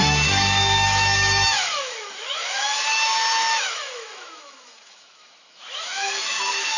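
Makita cordless leaf blower running at full speed with a high whine and rush of air. It drops and picks up again about one and a half seconds in, then spins down almost to silence when the trigger is let go, and spins back up to full speed about five and a half seconds in.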